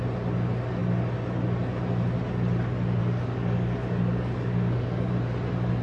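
Steady low hum of a rolled-ice-cream machine's refrigerated cold plate running, with a slight regular throb about twice a second.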